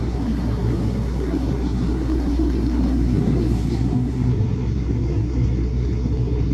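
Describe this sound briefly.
Crane truck's engine running steadily.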